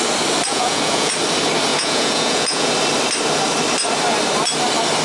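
Hammer striking metal at a steam locomotive's coupling: evenly paced clinking blows, about one and a half a second, each with a short high ring, over a steady hiss of steam from the locomotive.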